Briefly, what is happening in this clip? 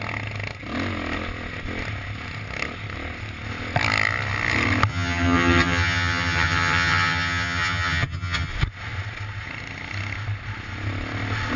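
Dirt bike engine running on a singletrack trail, with the throttle varying.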